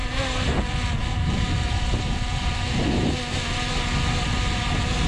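DJI Air 2S drone hovering just overhead, its propellers giving a steady whine of several tones over a low rumble.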